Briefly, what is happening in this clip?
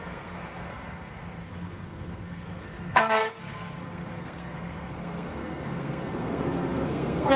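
Road traffic passing, with vehicle horn toots.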